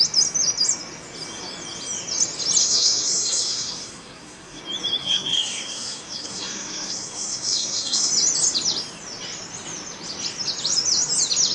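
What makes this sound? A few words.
bird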